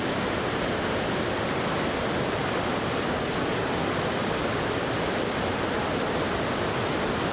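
Large waterfall in full flood, swollen by water released from an upstream dam after heavy rain: a steady, loud rush of falling water.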